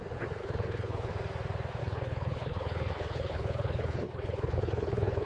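An engine running steadily, a low pulsing drone with no rise or fall.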